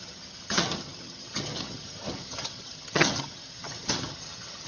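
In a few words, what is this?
footsteps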